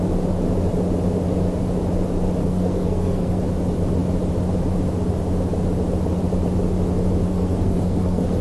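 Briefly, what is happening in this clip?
A steady low hum with a band of hiss under it, unchanging throughout, with no distinct events.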